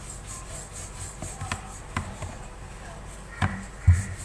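Wooden rolling pin rolling out paratha dough on a round wooden board, with a soft rubbing sound and a few light wooden knocks, the loudest a low thud about four seconds in.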